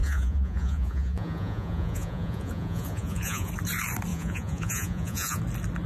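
Bichon Frise chewing a piece of apple, with a handful of crisp crunches in the second half. A low hum runs under the start and stops about a second in.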